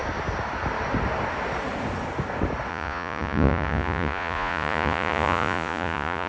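Airbus A350's Rolls-Royce Trent XWB jet engines running on landing approach as the airliner passes low overhead, a steady roar with wind gusting on the microphone.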